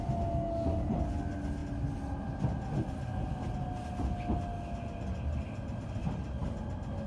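Running sound inside an E129 series electric train with a Toyo IGBT-VVVF inverter: the inverter and traction motor whine slowly falls in pitch as the train slows for a station stop, over steady rolling noise with sharp knocks of the wheels passing rail joints.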